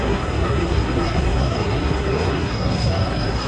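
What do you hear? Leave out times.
ThyssenKrupp Barracuda bucket wheel excavator at work, its bucket wheel turning and digging into an earth bank: a steady, loud machine noise with a constant high-pitched squeal over it.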